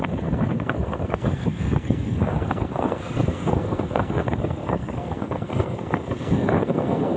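Heavy wind buffeting on the microphone of a moving vehicle, mixed with engine and road noise.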